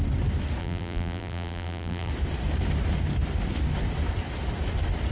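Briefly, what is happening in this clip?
Heavy rain falling steadily, with low thunder rumbling under it.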